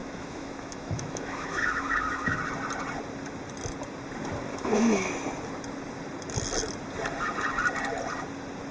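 A boat motor running steadily under a constant rushing noise, while a Penn Slammer 360 spinning reel is worked against a hooked saithe, giving two short stretches of reel noise, about two seconds in and again near eight seconds.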